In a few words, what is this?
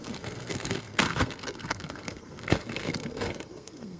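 plastic bag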